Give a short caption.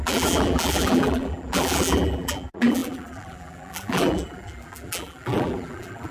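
Metal banging on the steel sides of an old Daewoo pickup's cargo bed.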